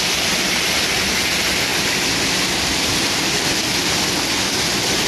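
Steady rush of water spraying and pouring down from a water-park play structure's sprinklers and falling into a shallow pool.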